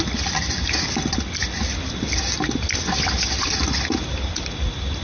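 Rice being washed by hand in water in a small stainless steel pot: faint, irregular small splashes and clicks as the hand stirs the grains.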